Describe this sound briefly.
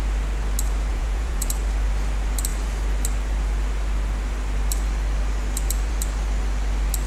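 Light, irregular clicks of a computer mouse, many of them scattered throughout, over steady room hiss and a low hum.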